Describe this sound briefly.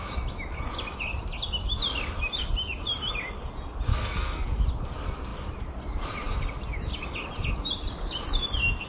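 Songbirds singing: a steady stream of quick chirps and trills, over a low rumble.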